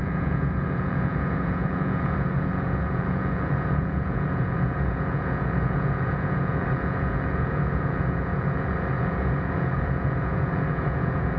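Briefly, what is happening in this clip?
ICP Bingo ultralight's engine and propeller droning steadily in flight, heard inside the enclosed cockpit.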